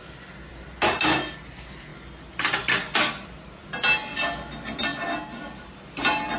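Metal kitchenware clattering: a steel pan and a stainless steel plate of roasted spices knocking and clinking, in four short groups of knocks with a brief metallic ring.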